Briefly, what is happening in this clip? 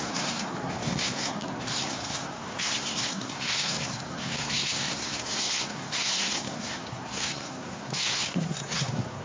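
Footsteps crunching and rustling through dry fallen leaves and mulch at a walking pace.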